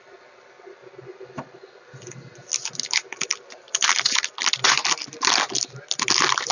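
Foil wrapper of a baseball card pack crinkling and crackling as it is torn open and handled, in a quick irregular run of crackles that starts about three seconds in.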